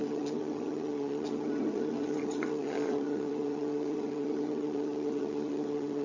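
A steady two-tone hum in a small room, with a few faint ticks and a brief soft hiss about two seconds in.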